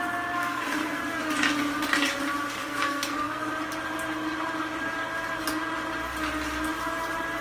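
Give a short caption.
Vertical slow juicer running through carrots.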